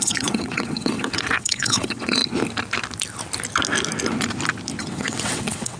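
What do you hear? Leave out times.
Close-miked chewing of a crunchy dessert, with many small sharp crackles.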